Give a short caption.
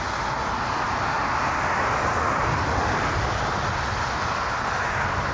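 Jet engines of a Boeing 787-9 touching down and rolling out along the runway: a steady rushing jet noise.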